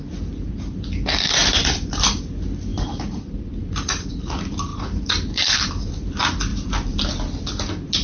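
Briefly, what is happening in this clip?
Close-miked eating.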